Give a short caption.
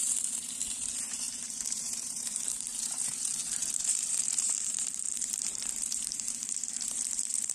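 Chicken tikka skewers sizzling in oil on a hot flat griddle plate.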